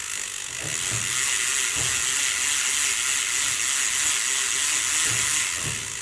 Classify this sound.
Sound effects > Other mechanisms, engines, machines